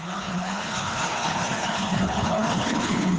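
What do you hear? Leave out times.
Off-road 4x4 engines revving up and down again and again as the trucks force through mud and snow with wheels spinning.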